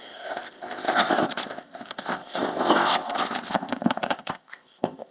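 Cardboard jigsaw puzzle pieces rattled and tipped out of their box, a dense run of small clicks and rustles that thins out about four and a half seconds in.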